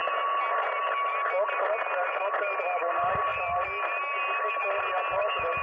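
Shortwave SSB receiver audio from the FT-817 transceiver's speaker, cutting in suddenly just after the operator releases the push-to-talk: thin, narrow-band voices of stations calling over hiss, with a steady whistle of a heterodyning carrier running through it.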